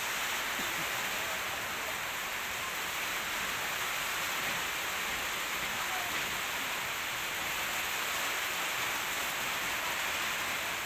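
Heavy storm rain pouring down, a loud steady rushing hiss.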